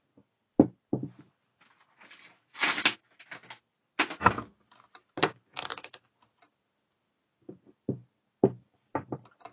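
Handling noises on a cloth-covered table: irregular knocks, clicks and short rattles as an alternator stator with its diode block is moved about and a multimeter and its test leads are handled. A run of clicks and knocks comes in the second half.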